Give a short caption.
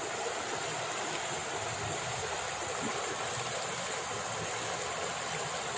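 Shallow river running over rocks: a steady rush of flowing water.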